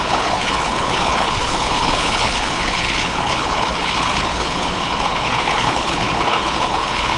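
Brazing torch flame hissing steadily while a copper refrigerant line joint is heated.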